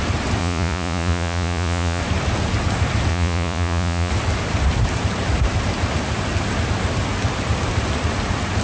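Steady rain falling on a street and trees, an even dense hiss, with two brief low thumps about halfway through.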